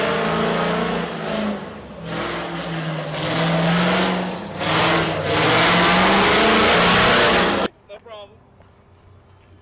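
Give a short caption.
Ford Mustang drift car revving hard while sliding, its engine pitch climbing and falling over loud tyre noise.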